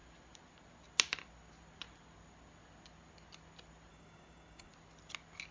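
Screwdriver clicking against the screws and metal bracket on a sewing machine motor as the screws are backed out: a few sharp separate clicks, the loudest about a second in and a pair near the end.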